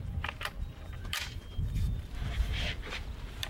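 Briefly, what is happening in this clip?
Several sharp metallic clicks from a Springfield Model 1873 trapdoor rifle being loaded by hand: the cartridge goes in, the breechblock is closed, and the hammer is cocked.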